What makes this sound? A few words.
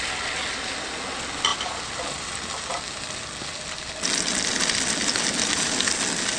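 frying pan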